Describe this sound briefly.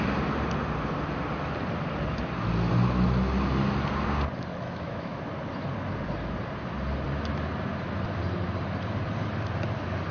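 Diesel engines of double-decker buses running and pulling past on the road, their engine note shifting with the revs, with surrounding road traffic.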